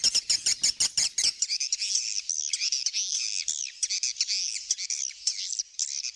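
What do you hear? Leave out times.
A flock of swiftlets calling, a continuous dense twittering of high chirps: the walet call sound used to lure swiftlets to roost.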